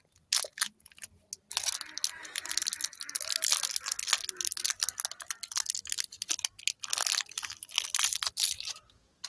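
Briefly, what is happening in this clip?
Candy-bar wrapper crinkling and tearing as hands pull it open.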